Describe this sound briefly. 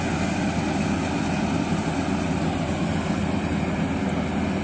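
Fieldking combine harvester running steadily as it cuts standing rice, a loud, even engine drone.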